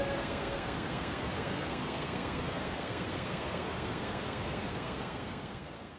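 Steady rushing of a fast-flowing mountain stream, an even wash of water noise that fades out about six seconds in.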